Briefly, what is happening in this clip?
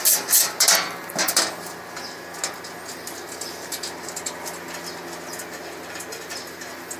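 Sharp metallic clicks and taps of a combination wrench working bolts on a sheet-metal cover panel.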